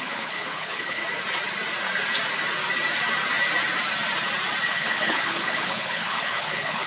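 Steady outdoor background hiss with a faint, thin high tone running through it and a few faint ticks; no monkey calls.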